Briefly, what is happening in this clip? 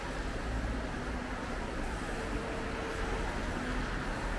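Steady road traffic noise, with a deep rumble underneath.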